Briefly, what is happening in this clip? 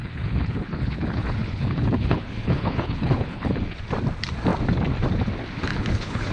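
Wind rushing over the microphone of a camera riding on a mountain bike down a rough dirt singletrack, with frequent short knocks and rattles from the bike jolting over the trail.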